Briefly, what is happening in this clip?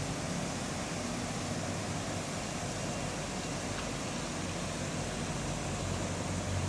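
Steady outdoor rushing noise, even throughout, with a faint low hum underneath.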